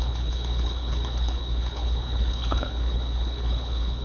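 A run of light, quick clicks from a computer keyboard and mouse, over a steady low hum and a thin high-pitched whine.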